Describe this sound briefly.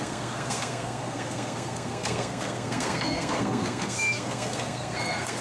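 Assembly-line ambience of a steady electrical hum under short whirs of a suspended electric screwdriver driving screws into a motherboard.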